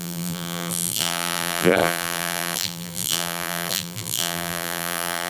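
S.T. Dupont MaxiJet jet-flame butane lighter being fired: several sharp clicks of its ignition and a steady hiss of the jet flame from about half a second in, the hiss briefly cutting out and returning a few times.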